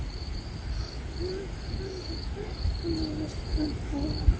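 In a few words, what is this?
insects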